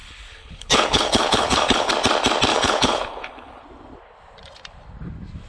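Tristar C100, a CZ75-clone 9mm pistol, fired rapidly: about a dozen shots in just over two seconds, roughly six a second, with the echo trailing off after the last. A sharp click comes right at the start.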